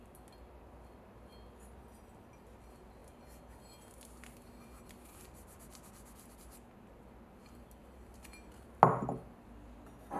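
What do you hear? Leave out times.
Metal parts of an old ship's compass handled and knocked together.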